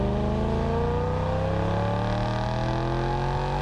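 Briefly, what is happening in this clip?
BMW M3 E90's 4.0-litre V8 accelerating hard.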